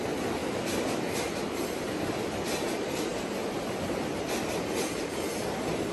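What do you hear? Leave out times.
New York City subway train running through an underground station.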